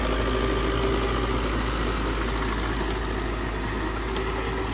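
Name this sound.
diesel engine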